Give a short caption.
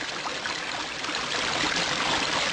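Running, trickling water.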